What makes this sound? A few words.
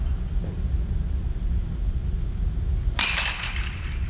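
baseball bat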